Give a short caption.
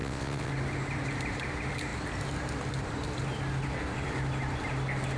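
Woodland ambience: a steady low hum under a haze of background noise, with faint high bird chirps and a few small clicks.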